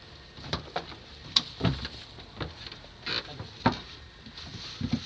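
Scattered knocks and thuds on the wooden deck of a small fishing boat, irregular and about one a second, as people step about in sandals and move fishing gear.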